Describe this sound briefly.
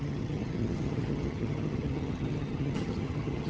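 Passenger coaches of a departing diesel-hauled train rolling past on the rails, a steady low rumble with swells of wheel and rail noise.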